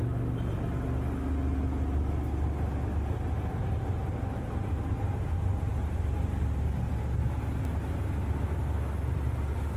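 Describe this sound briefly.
Street traffic.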